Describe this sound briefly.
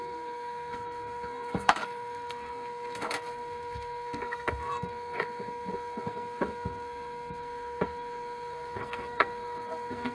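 Scattered clicks, taps and knocks of hands and tools working on a shower mixer valve's supply-line fittings, over a steady high-pitched hum.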